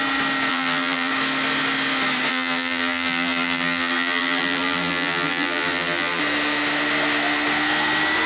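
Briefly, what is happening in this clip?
Yamaha sport motorcycle's engine running at high, nearly constant revs while leaned through a long corner, with wind rushing over the fairing-mounted microphone.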